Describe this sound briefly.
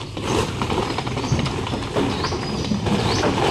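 Piglets moving about in their crates, their trotters clattering and knocking on the crate floors and sides, with a few short, high squeaks.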